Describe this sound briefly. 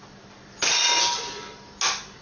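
Hellraiser M CO2 blowback BB pistol, a Makarov replica, firing semi-auto.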